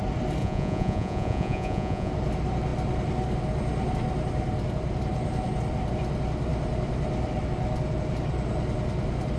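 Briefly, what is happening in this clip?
Semi truck cruising at highway speed: a steady drone from its diesel engine at an even pitch, mixed with tyre and road noise.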